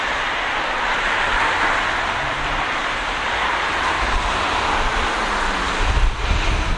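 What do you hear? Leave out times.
Steady hiss of city street traffic, with wind buffeting the microphone.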